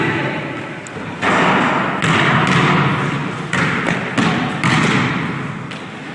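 A basketball bouncing on a court, about six bounces at uneven intervals, each one trailing off in a short echo.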